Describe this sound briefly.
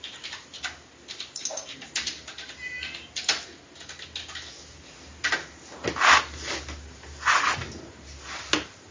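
Small plastic LEGO pieces clicking and tapping as they are handled and pressed together: faint, irregular clicks.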